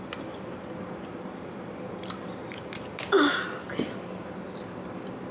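Close-miked eating of a raw apple: a few small mouth clicks, then one loud crunching bite about three seconds in, followed by a small knock.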